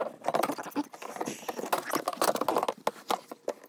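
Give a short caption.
Small metal hardware clicking and rattling as bolts and nuts are handled and fitted into a plastic cart bed: many irregular clicks.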